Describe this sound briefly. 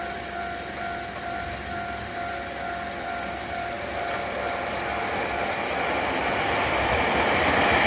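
Level-crossing warning bell ringing in a steady repeating tone as a Hankyu electric train passes.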